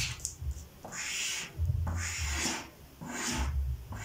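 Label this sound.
pastel drawing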